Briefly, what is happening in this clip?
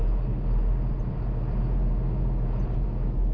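Farm tractor engine running steadily, a deep even drone.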